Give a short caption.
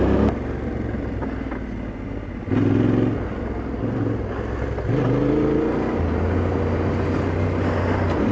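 Trail motorcycle engine running as it is ridden off-road. The engine speed and loudness step up and down several times as the throttle is opened and closed.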